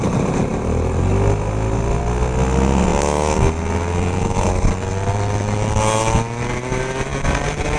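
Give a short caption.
Go-kart engine accelerating away, its pitch climbing in several long rises as the kart picks up speed, heard from the driver's helmet with a steady rushing noise underneath.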